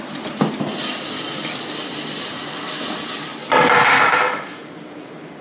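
Hollow plastic wiffle ball bat scraping and knocking along a hard floor as a small dog drags it, with a single knock early and a loud, ringing hollow clatter about four seconds in as the bat strikes the floor.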